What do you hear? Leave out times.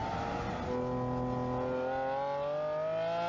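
Lamborghini Aventador's V12 engine under hard acceleration, heard from the driver's seat. After a rougher stretch of engine and road noise, it revs repeatedly, the pitch climbing and dropping over and over.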